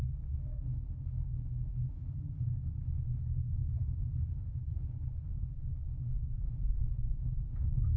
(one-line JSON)
{"title": "Juknenai, Lithuania, lightning rod", "date": "2021-03-05 11:20:00", "description": "Low rumble of lightning rod on building. Contact microphones recording.", "latitude": "55.54", "longitude": "25.90", "altitude": "182", "timezone": "Europe/Vilnius"}